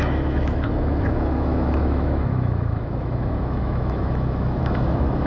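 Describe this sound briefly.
Boat engine running steadily underway: a continuous low drone with a hiss of wind and water, and scattered sharp knocks.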